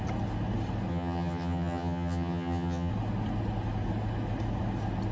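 Steady low hum of a parked Dodge Challenger idling, heard inside the cabin, with a few faint clicks from eating.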